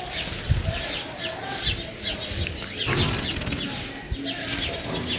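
Sparrows chirping: a rapid run of short, high, falling chirps, several a second, with a few low thumps in between.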